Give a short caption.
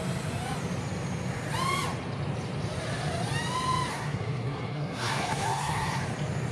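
3-inch FPV micro racer quadcopter's brushless motors whining in flight.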